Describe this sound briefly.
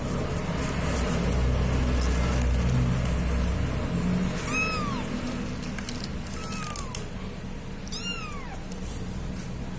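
Very young kittens mewing.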